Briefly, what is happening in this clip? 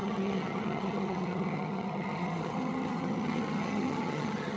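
Several four-cylinder mini stock race cars running together, their engines revving, with pitches rising and falling over one another.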